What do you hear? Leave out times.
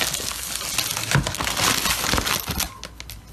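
Packaging crinkling and rustling as it is pulled off a monitor stand, with sharp clicks mixed in.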